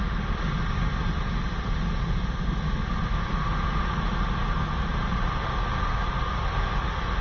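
Steady jet engine and wind noise of a Blue Angels F/A-18 in flight: a deep, even rumble with a hiss on top that does not change in level.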